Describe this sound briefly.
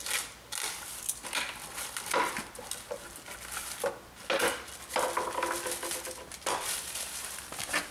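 Irregular clicks, knocks and rustles of hard plastic parts and packaging being handled and set down on a table.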